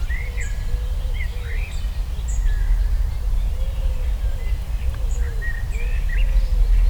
Berlin, Buch, Mittelbruch / Torfstich - wetland, nature reserve
05:00 Berlin, Buch, Mittelbruch / Torfstich 1